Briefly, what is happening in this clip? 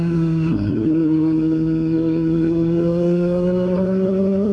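Kawasaki ZX-25R's 250cc inline-four engine under way, its pitch rising and falling with the throttle.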